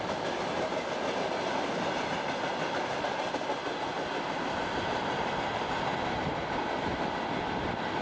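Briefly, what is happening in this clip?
Freight train of railway tank cars rolling past: a steady noise of steel wheels running on the rails.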